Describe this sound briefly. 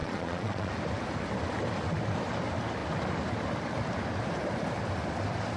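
Small clear creek rushing over rocks and through small cascades: a steady, even rush of flowing water.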